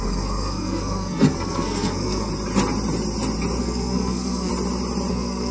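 Diesel engine of a JCB 3DX backhoe loader running steadily as the machine drives off across the field, with two sharp knocks about a second and a half apart in the first half.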